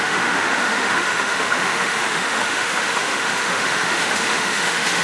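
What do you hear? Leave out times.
Steady road and tyre noise heard inside a moving car's cabin.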